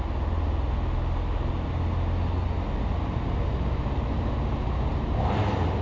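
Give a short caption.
Motorcycles riding at speed.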